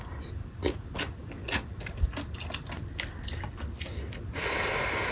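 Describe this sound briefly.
Close-up eating sounds: someone chewing a mouthful of radish-salad bibimbap, with a few light clicks and scrapes of a wooden spoon against the bowl.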